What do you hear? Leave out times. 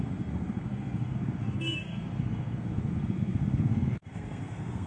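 Road traffic with a steady rumble of passing cars and motorcycles.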